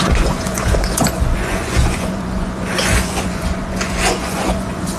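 Soft rustling and handling noises as things are pulled out of a bag, then a hairbrush drawn through long hair in a few strokes, over a faint steady hum.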